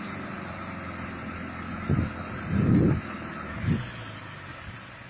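Land Rover Discovery engine running, with three short, deep swells in sound about two, two and a half and three and a half seconds in, the middle one the loudest and longest.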